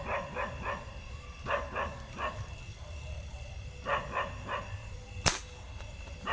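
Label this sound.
air gun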